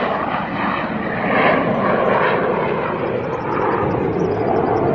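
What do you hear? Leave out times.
Loud, steady jet noise from a MiG-17's afterburning turbojet as the fighter climbs away with its afterburner lit.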